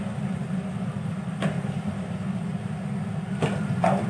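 A steady low hum, with a few faint clicks scattered through it.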